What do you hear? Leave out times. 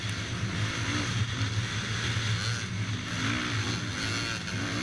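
Racing quad's engine heard from on board, revving up and down repeatedly as it is ridden hard around a motocross track, with short knocks scattered through.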